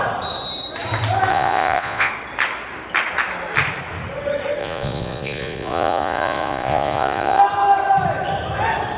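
Indoor volleyball rally in a large, echoing gym: several sharp slaps of the ball being hit come in quick succession in the middle, amid shouting voices of players and spectators.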